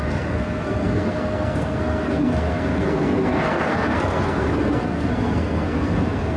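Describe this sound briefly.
JR West 221 series electric train heard from inside a motor car while running: the traction motors' whine rises slowly in pitch as the train gathers speed, over a steady rumble and clatter of the wheels on the rails.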